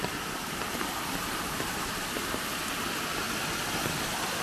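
Rain-swollen creek water flowing fast over its bed, a steady rushing noise.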